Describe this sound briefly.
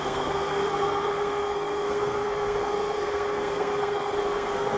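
Electric go-kart running with a steady hum and a few held tones.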